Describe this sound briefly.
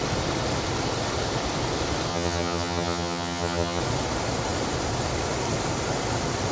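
Water pouring over a small concrete weir and running down a shallow stream.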